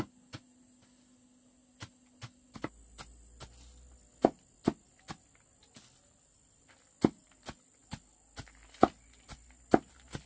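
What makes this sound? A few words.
chopping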